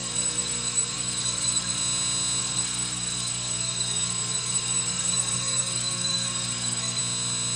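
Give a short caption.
Steady electrical mains hum with a buzz of several fixed higher tones above it, unchanging in level.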